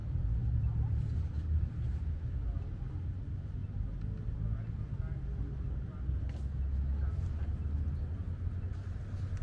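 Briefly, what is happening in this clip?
City street traffic at an intersection: a continuous low rumble of cars that swells and fades.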